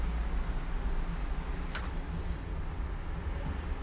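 A shop door's bell gives a sharp click and a high, thin ringing chime about two seconds in that fades away over a second or so, over a steady low rumble of engines from street traffic.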